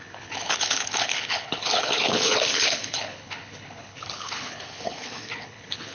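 Crisp crunching of a dry rusk biscuit being bitten and chewed, densest from about half a second in to about three and a half seconds in.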